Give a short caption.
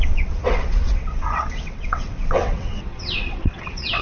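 Domestic hens clucking in short irregular calls.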